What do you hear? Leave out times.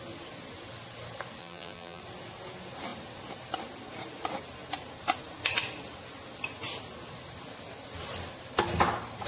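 A spoon stirring and scraping chilli powder through hot oil in an earthenware clay pot, with a light sizzle of the spice frying.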